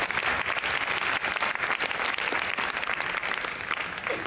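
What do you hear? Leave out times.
Audience applauding.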